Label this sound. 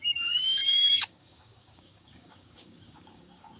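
kite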